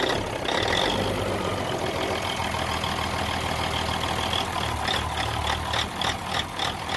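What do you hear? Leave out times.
Caterpillar 3406B inline-six diesel in a 1995 Freightliner FLD120 idling, close up in the engine bay.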